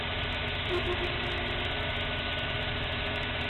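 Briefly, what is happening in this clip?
John Deere 6920S tractor and Standen Vision XS potato harvester running steadily, a loud constant engine and machinery drone.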